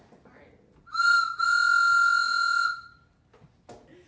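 A whistle blown twice at one steady high pitch: a short toot, then a longer held note of about a second and a half.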